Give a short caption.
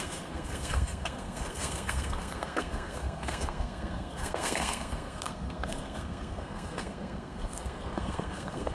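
Footsteps walking through dry fallen leaves and grass on a woodland trail.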